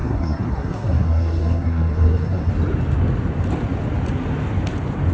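Steady low rumbling background noise with a faint hiss, cutting off suddenly near the end.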